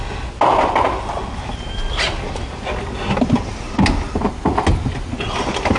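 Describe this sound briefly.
Scattered clicks, knocks and clunks of tools and plastic dash parts being handled under a Ford F-150's dashboard.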